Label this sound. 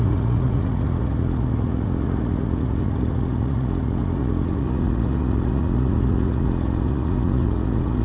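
motorcycle engine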